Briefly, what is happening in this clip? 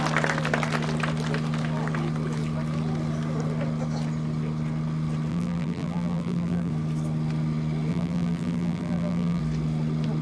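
Fire pump engine revving up, holding a steady high speed.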